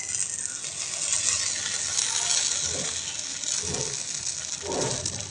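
Butter sizzling steadily in a hot stovetop sandwich maker as the bread is laid in, with a few soft knocks from handling the pan.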